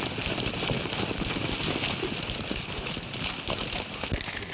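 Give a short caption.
Hooves of several horses clopping irregularly as a group of riders moves about, under a steady hiss.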